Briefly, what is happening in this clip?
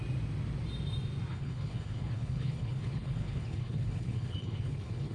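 Steady city traffic din of motorbikes and cars.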